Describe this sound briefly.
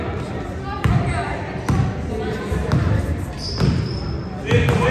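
A basketball bouncing on a hardwood gym floor as players dribble up the court, with players' and spectators' voices echoing in a large gym.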